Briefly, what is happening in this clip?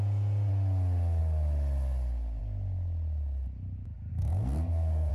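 Toyota GR Yaris's 1.6-litre turbocharged three-cylinder engine revved while standing, heard through a Rosso Modello aftermarket muffler.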